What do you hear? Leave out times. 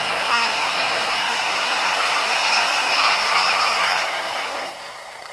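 Engine of a tracked over-snow tractor running steadily.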